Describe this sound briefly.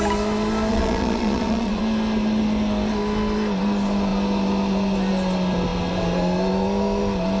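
Sport motorcycle engine running hard, heard on the bike.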